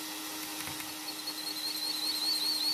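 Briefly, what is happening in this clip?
Cordless Makita drill given a few short trigger blips.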